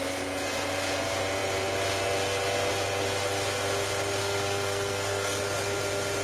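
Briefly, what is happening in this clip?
Motorboat engine running hard at speed.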